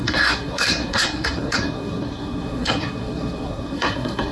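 Metal fork scraping and clicking against a plate as food is cut and picked up: a quick run of short scrapes in the first two seconds, then single clicks about three and four seconds in.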